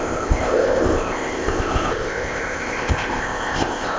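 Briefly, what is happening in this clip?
Whine of a 1/10-scale RC rock crawler's 550 brushed electric motor and all-steel gears, its pitch wavering up and down as the throttle is worked. Scattered clicks and knocks of the crawler on rock come through over a steady rush of creek water.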